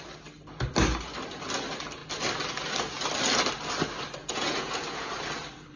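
Scissors snip twice, sharply, into the paper wrapping. Then the crinkly brown kraft paper around the flowers rustles for several seconds as it is pulled open, dying away near the end.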